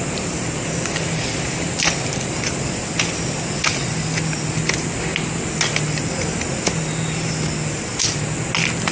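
About nine short, sharp clicks and taps, scattered unevenly over several seconds, from hands handling a thin tie wound around a young tree trunk, over a faint steady low hum.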